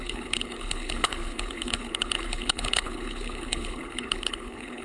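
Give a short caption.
Action camera tied to a road bike's handlebars with a shoelace, rattling and vibrating against the bars as the bike rolls over the pavement; a continuous buzzy rattle with many small rapid knocks.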